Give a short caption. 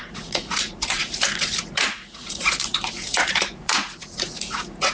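Trading cards in clear plastic sleeves and top loaders being handled and sorted: irregular crinkles, rustles and small plastic clicks throughout.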